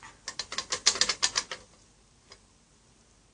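A quick run of light clicks and rattles, about eight a second for some two seconds, then a single faint click.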